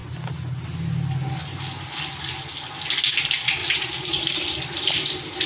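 Kitchen tap running, its stream splashing onto a cloth held under it and into the sink; the water gets louder about one and a half seconds in.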